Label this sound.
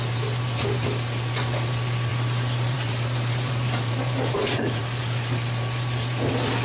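knife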